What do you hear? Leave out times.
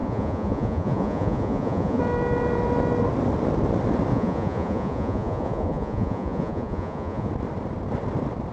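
Riding a motorcycle in traffic.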